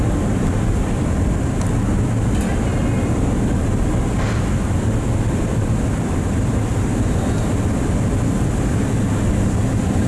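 Steady low rumble of a ferry's engines while the ship is being moored.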